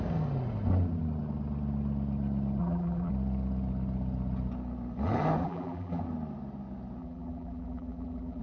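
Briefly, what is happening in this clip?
Lamborghini Urus Performante's twin-turbo V8 running at idle through its twin titanium tailpipes and revved in a series of short, sharp throttle blips, each rising and dropping straight back.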